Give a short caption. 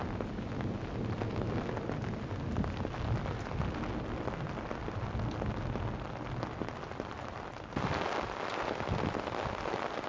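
Heavy rain pouring down steadily in a thunderstorm.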